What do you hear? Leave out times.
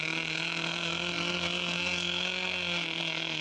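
Off-road vehicle engine running loud at steady high revs.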